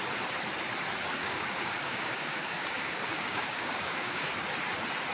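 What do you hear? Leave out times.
Shallow, rocky river rushing over stones.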